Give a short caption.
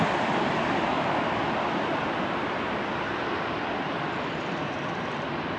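Airbus A321-200 twin-turbofan jetliner on landing approach, passing close overhead.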